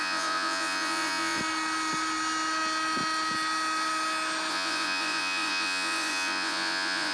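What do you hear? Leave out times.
Electric router running at full speed with a steady high whine while its bearing-guided bit trims a wooden board fed by hand.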